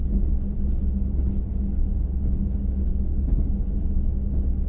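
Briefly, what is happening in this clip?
Cabin running noise of a KiHa 182 diesel railcar coasting at about 85 km/h: a steady low rumble of wheels on rail with a steady hum, its DML30HSJ twelve-cylinder diesel idling rather than under power.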